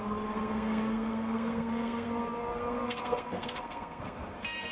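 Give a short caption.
Hiroshima Electric Railway 570-series tram running, heard from inside the driver's cab: a steady motor whine that rises slightly in pitch.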